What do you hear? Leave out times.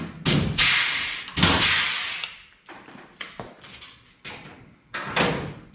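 Pneumatic air riveter setting pop rivets through a race car's fender panel.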